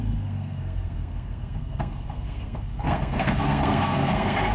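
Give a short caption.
Diesel engine of a Weidemann compact loader running at work nearby, its pitch dropping and rising again several times as the load changes.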